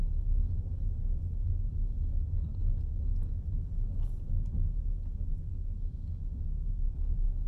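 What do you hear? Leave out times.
Steady low rumble of a moving passenger train heard from inside the carriage, with a few faint clicks over it.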